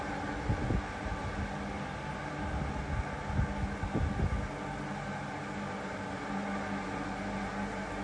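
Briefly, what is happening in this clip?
A steady machine hum made of several held tones.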